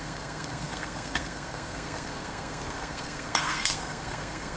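Pot of water at a rolling boil with glass noodles cooking in it: a steady bubbling hiss, with a few light ticks and a short scraping sound about three and a half seconds in.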